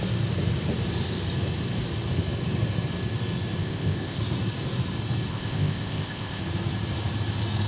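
Steady low rumble of an express train's passenger coach running on the rails, heard at the open doorway as the train pulls into a station.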